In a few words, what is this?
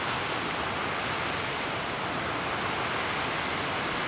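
waterfall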